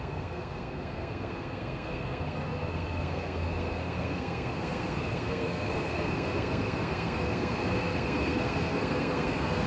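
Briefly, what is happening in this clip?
Tokyo Metro 18000 series electric train approaching through the subway tunnel and running into the platform, its rumble growing steadily louder, with a steady high whine over it.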